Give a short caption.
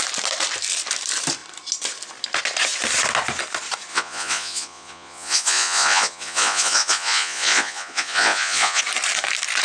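Crinkling and crackling plastic wrapping and cardboard as a sealed box of trading cards is opened by hand and its foil packs are pulled out, with irregular sharp clicks and taps throughout.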